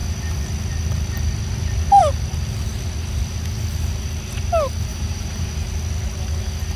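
An animal's short whimpering calls, twice, each one falling sharply in pitch, about one and a half and four and a half seconds in, over a steady low rumble.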